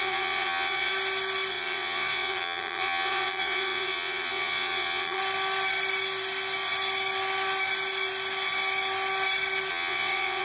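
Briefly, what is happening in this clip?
A machining spindle on a parallel-kinematic robot spinning up.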